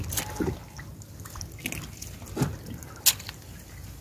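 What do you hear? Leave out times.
Wet fishing net being hauled by hand over the side of a small wooden outrigger boat: water dripping and splashing.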